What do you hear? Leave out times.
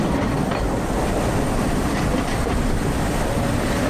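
Passenger carriages of the 15-inch-gauge Liliputbahn miniature railway running along the track: a steady rumble of wheels on rail with scattered clicks as they pass over rail joints.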